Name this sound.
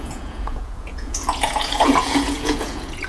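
liquid pouring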